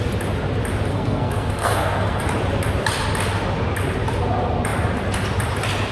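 Table tennis ball clicking sharply off the bats and the table in a rally, a series of taps, most of them in the second half.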